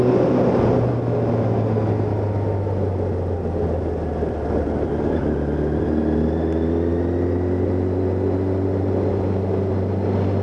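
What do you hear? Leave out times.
Suzuki GSX750F motorcycle's inline-four engine running under way, heard from the rider's camera with wind and road noise.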